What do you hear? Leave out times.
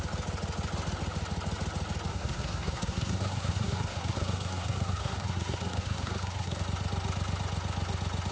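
Mud Buddy HDR 40 EFI fuel-injected surface-drive mud motor running steadily under way.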